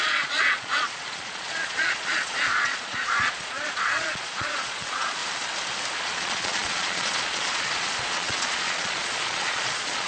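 Domestic ducks quacking in a quick run of short calls over steady heavy rain. The calls stop about five seconds in, leaving only the rain.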